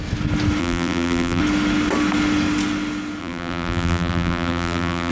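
Steady low electrical hum from a parked, lit electric passenger train over a background hiss, with one sharp click about two seconds in.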